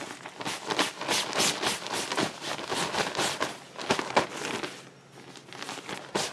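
Clothing tipped out of a bag onto a carpeted floor and handled: irregular rustling and crinkling of fabric and nylon, with a few sharper crackles.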